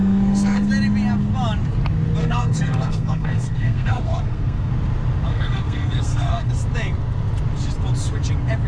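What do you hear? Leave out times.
The Lotus Exige 380's supercharged V6 engine is being driven hard on a track. It climbs in pitch under acceleration and drops sharply at each gear change, several times over.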